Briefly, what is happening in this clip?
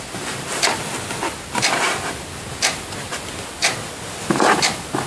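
Fingers rubbing and scratching at the glitter-coated plastic surface of a CD, a run of irregular short scrapes and ticks.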